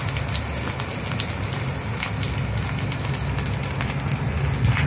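Salmon fillet and brussels sprouts sizzling gently in oil in a nonstick pan, an even hiss with scattered small pops and crackles, the fish nearly cooked.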